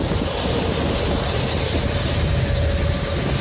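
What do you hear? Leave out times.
Jet engines of an SAS Airbus A330-300 running at taxi power as the airliner taxis slowly past close by: a loud, steady high whine over a low rumble.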